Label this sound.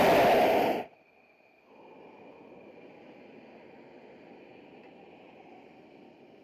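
balloon burner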